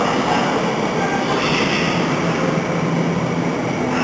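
Tsukuba Express TX-2000 series electric train pulling into the station platform and slowing, with steady wheel and running noise.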